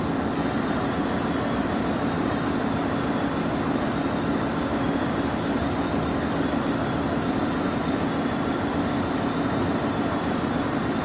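Alco RSD-39 diesel locomotive idling at a standstill: a steady, even engine hum with a faint high whine above it.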